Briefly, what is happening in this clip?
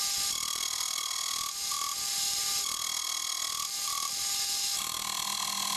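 Milling machine running a slitting saw through a metal workpiece, cutting a slot in successive deeper passes. A steady mechanical cutting noise.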